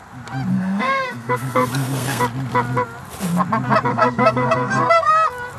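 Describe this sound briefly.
A flock of geese honking and clucking, many short calls overlapping, with a couple of brief lulls.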